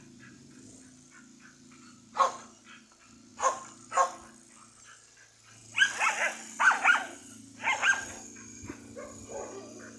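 Dog barking: three sharp single barks, then a quick run of about seven barks in the second half, with softer barks near the end.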